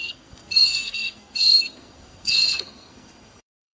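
Brolgas calling: four loud, high calls over a faint outdoor background, the last ending about three seconds in. The sound then cuts off suddenly.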